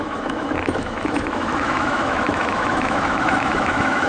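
Motorcycle riding over a bumpy dirt road, its engine running steadily under road noise, with frequent small rattles and clicks as the bike jolts over the ruts. About two seconds in, a higher steady tone comes in and holds.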